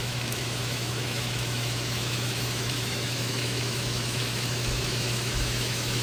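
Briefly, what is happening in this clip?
Shrimp starting to fry in a pan on a butane hot plate: a steady, even sizzle, with a steady low hum underneath.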